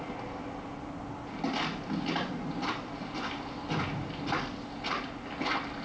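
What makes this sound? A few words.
hand washing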